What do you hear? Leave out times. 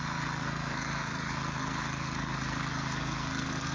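Ruris DAC 7000 ACC2 motor hoe (rotary tiller) running steadily under load, its tines churning through dry garden soil.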